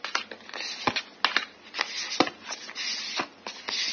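Tarot cards being handled: cards slid against each other and flicked out of a held deck, a quick irregular run of soft clicks and swishes.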